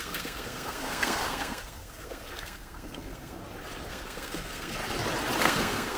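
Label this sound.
waves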